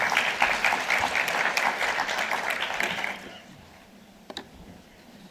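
Audience applauding for about three and a half seconds, then dying away.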